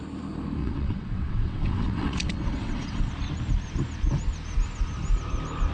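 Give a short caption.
Wind buffeting the microphone as a low pulsing rumble.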